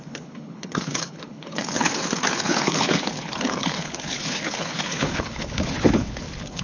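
Rummaging by hand through dumpster trash: plastic bags and packaging rustling and crinkling, with scattered light knocks as items are shifted. It gets louder about one and a half seconds in.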